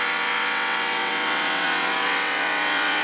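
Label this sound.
motor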